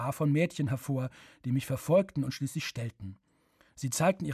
untersuhl - feuerwehrhaus
Produktion: Deutschlandradio Kultur/Norddeutscher Rundfunk 2009